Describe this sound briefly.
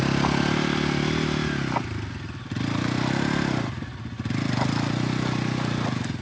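Bajaj Pulsar NS200's single-cylinder engine pulling the motorcycle through sticky clay mud.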